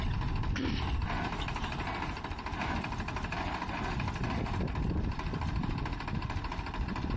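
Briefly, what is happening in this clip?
Tractor diesel engine running steadily while it powers a borewell rig that is hauling a stuck submersible motor up out of the bore.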